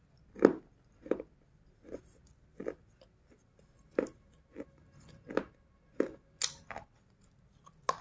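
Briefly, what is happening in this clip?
Biting and chewing baked clay from a gullak clay pot.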